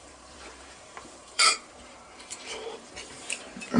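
Fork and plate: one sharp clink of the fork against the plate a little under one and a half seconds in, with faint scraping and small ticks of cutlery, and a short low hum from the person eating near the end.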